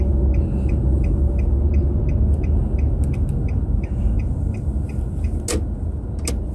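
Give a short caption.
Car driving, heard from inside through a dashboard drive recorder.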